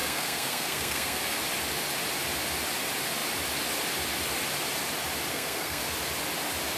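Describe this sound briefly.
Heavy rain pouring down, a loud, steady hiss of water.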